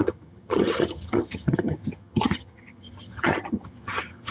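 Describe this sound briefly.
Handling of a cardboard trading-card box and a clear plastic card holder: scattered scrapes, rustles and taps at irregular moments.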